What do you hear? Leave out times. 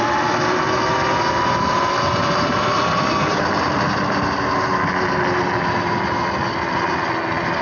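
Sur-Ron electric dirt bike's motor and drivetrain whining under way, with tyre and wind noise.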